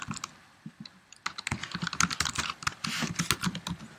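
Typing on a computer keyboard: a few scattered key clicks, then a quick run of keystrokes from about one and a half seconds in until shortly before the end.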